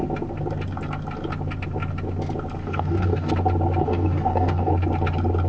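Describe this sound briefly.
Black & Decker single-serve drip coffee maker running its brew cycle: a steady crackling gurgle of water being heated and pushed through the unit. Under it a low hum swells and fades several times.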